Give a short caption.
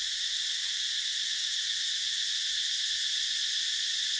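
Chorus of cicadas.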